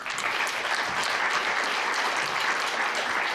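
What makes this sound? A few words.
applause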